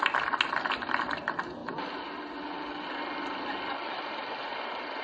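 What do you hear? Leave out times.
Golf gallery applause.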